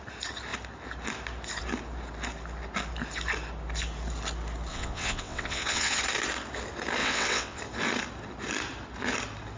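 Packed balls of shaved ice being bitten and chewed: a run of crisp crunches and crackles, densest about five and a half seconds in.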